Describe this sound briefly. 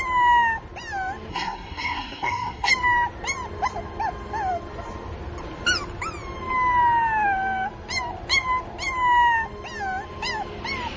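Puppy crying for its mother: long whines falling in pitch, broken up by short high yelps, again and again.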